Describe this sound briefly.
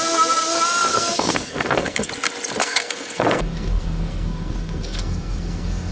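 Electric drill spinning a wire brush against the inside of a frying pan, scouring off rust.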